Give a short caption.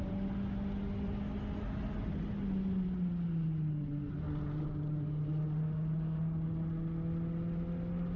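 Renault Clio 3 RS 197's 2.0-litre four-cylinder engine under load, heard from inside the cabin while driving uphill.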